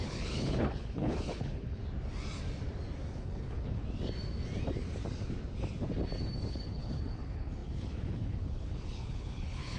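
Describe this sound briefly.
FPV racing drone's motors and propellers whining, swelling and fading in repeated quick passes as the throttle changes, over heavy wind noise on the microphone.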